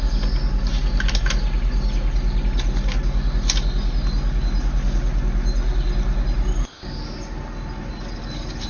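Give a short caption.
Steady low hum with intermittent crackling and rustling as fingers press into oiled dough in a parchment-lined baking pan, the paper crinkling.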